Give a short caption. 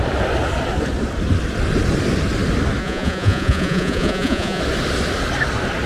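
Small waves washing onto a sandy beach, with wind buffeting the microphone in a steady low rumble.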